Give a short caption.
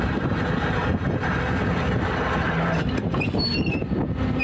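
Loud, steady running of fishing boats' engines and deck machinery, with a low hum that comes and goes.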